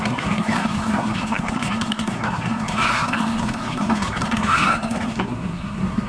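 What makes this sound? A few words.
simmering stew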